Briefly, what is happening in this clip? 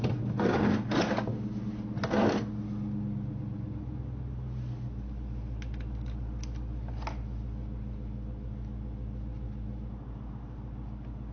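Scattered metal clicks and clatters of hand work on the coolant drain bolt of a Yamaha Kodiak 400 ATV engine, over a steady low hum.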